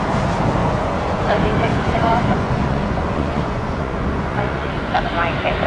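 Steady low rumble of aircraft noise, with faint air traffic control radio voices coming and going over it.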